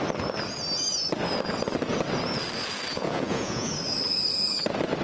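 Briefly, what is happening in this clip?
Fireworks display: a continuous barrage of aerial shell bursts and crackling stars, bang after bang with no pause.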